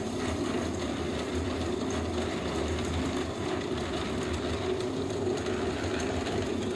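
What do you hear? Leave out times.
A machine running steadily, a continuous mechanical drone with a rattling texture.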